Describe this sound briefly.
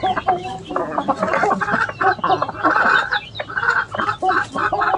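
Chickens clucking while feeding together: a long run of quick, evenly repeated clucks.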